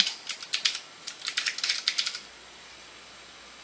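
Typing on a computer keyboard: a few separate keystrokes, then a quick run of them, stopping about two and a half seconds in.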